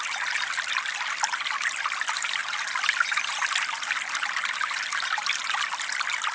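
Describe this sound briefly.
Gentle stream flowing and trickling steadily, made of many small bubbling splashes.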